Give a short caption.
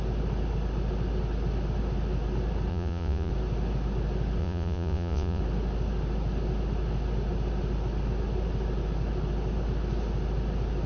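Isuzu Erga city bus heard from on board: its diesel engine running with a steady low rumble and the hum of the moving bus, unchanging in level.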